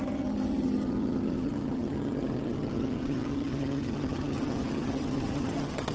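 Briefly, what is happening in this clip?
2009 Yamaha R1's crossplane inline-four engine running at highway speed, its note rising slowly as the bike pulls.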